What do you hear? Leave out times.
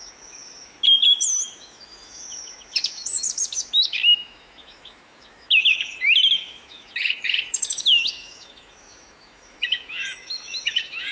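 Birds chirping and singing.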